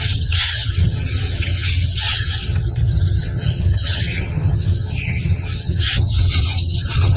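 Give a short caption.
Shredded leaves pouring out of a leaf vacuum's cloth collection bag and rustling onto the ground as the bag is shaken.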